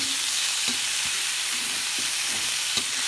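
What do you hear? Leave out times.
Chicken pieces with sliced onion and ginger sizzling as they sauté in a hot pan, stirred with a spatula that scrapes and knocks against the pan.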